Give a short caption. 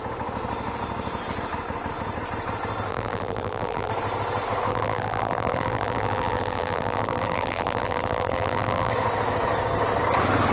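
Hyosung GT650R's V-twin engine running as the motorcycle is ridden slowly, with road noise.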